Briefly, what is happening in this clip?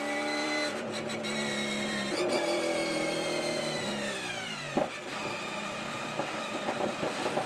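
V8 engine of a Ford Mustang Supercar at racing speed.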